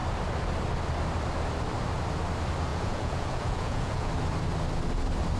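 A distant stationary train horn blaring continuously, heard as faint steady low tones beneath a louder steady rushing noise.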